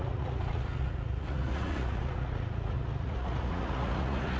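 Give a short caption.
Steady low rumble of a motorbike on the move, engine and road noise together, with the sound of surrounding traffic.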